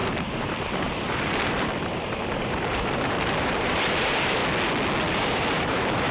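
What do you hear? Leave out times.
Loud, steady wind buffeting the microphone, with a heavy low rumble, over surf breaking and washing up the beach.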